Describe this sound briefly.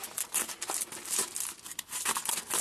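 Plastic bubble mailer being handled, cut with scissors and pulled open.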